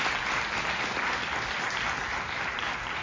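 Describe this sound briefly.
Audience applauding.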